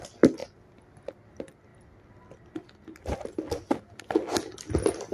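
Clear plastic wrapping rustling and crinkling as a new handbag and its strap are handled, with a sharp click about half a second in and denser rustling from about three seconds in.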